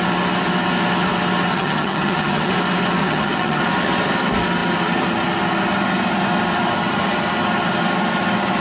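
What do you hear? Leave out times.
iRobot Roomba i7 robot vacuum running with a steady whirring hum, with a few short knocks.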